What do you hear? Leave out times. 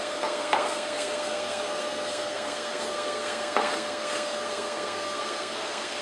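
Festool CT 26 dust extractor running at full speed, sucking through a hose with a brush nozzle to clean dust off a sanding disc.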